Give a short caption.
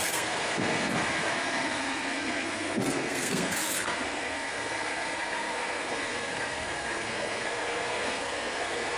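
Large band saw mill running and sawing through a big red hardwood log, a steady hissing whir with frequent short knocks and clunks from the log and its carriage.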